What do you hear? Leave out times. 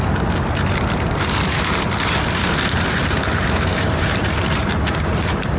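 A cat chewing dry kibble, many small crunches and clicks, over a steady low background hum.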